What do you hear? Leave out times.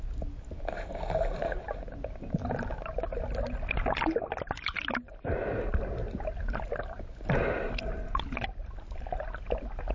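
Underwater sound heard through a submerged camera.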